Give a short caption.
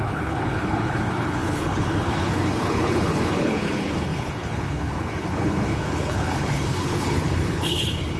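Fire truck siren wailing.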